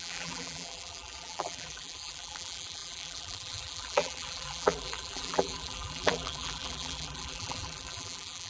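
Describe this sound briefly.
Small blister packing machine working a sealing cycle.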